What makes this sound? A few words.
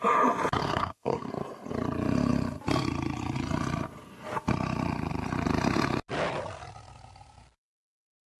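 tiger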